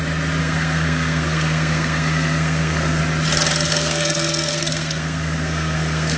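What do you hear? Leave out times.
Engine of a Baumalight mini skid steer running hard to drive its hydraulic S16 stump grinder, whose toothed wheel chews into a tree stump. The engine's pitch sags and recovers several times as the wheel bites into the wood.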